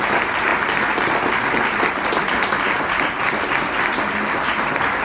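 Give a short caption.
Audience applauding: many hands clapping in a dense, steady wash that holds throughout.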